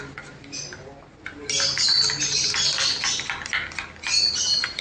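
Small birds chirping in quick, high, repeated notes, in two spells: one about two seconds in and a shorter one about four seconds in.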